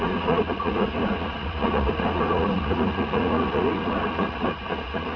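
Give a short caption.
A person's voice received over a CB radio on FM, heard through the rig's speaker over a steady background hiss.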